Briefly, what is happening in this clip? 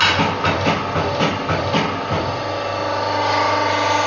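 Hydraulic crimping machine crimping the metal ring of an air spring bag: a few knocks as the part is set in the die.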